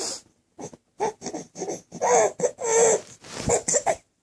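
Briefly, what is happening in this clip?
Baby fake-crying: a string of short, whiny fussing cries, the baby fussing to be picked up and played with rather than in real distress. A burst of rustling comes first.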